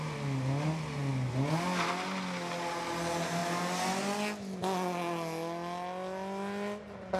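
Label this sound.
race car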